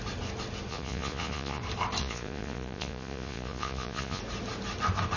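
Knife scoring a whole red snapper, the blade rasping and scraping faintly through the scaly skin with many small ticks.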